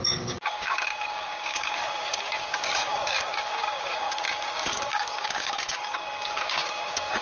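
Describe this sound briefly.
Many small clicks and knocks from the Sakura AV-733US amplifier's metal top cover being handled and lifted off to open the case.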